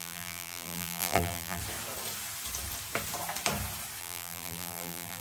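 Diced red onions sizzling in oil in a nonstick frying pan, with a steady hiss. A spoon stirring them knocks and scrapes against the pan a few times.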